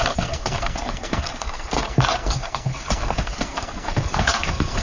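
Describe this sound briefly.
Horses' hooves clip-clopping on a rocky hill trail as they walk, an irregular run of sharp hoof strikes.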